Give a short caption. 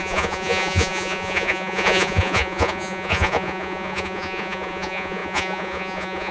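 Cardboard shipping box and product packaging being handled as items are lifted out.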